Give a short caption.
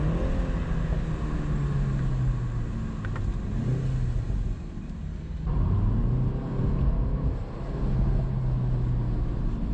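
2020 BMW 330i's 2.0-litre turbocharged four-cylinder through its stock exhaust, pulling through several accelerations: the pitch climbs, drops at each upshift, and falls away as the car slows.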